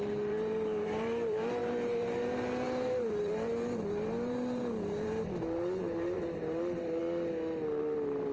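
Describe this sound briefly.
Snowmobile engine running hard at high, steady revs.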